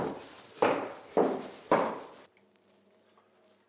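Footsteps of shoes on a wooden floor, a brisk walk at about two steps a second, stopping about two and a half seconds in; after that only a faint steady hum.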